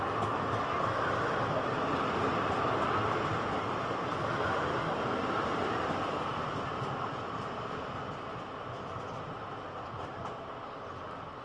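Articulated street tram rolling past close by on grooved street rails: a steady rumbling run of wheel-on-rail noise with a few light clicks, loudest in the first half, then fading slowly as the tram moves off.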